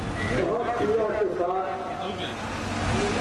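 A man talking over a public-address loudspeaker, the amplified voice loud and echoing.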